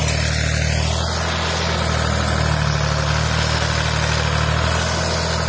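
Farm tractor engine running steadily under load as it climbs a steep, muddy forest track, swelling slightly about halfway through.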